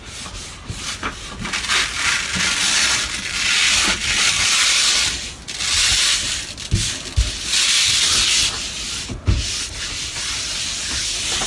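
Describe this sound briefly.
Paper backing being peeled off a self-adhesive poster while a hand rubs and smooths the poster onto a door.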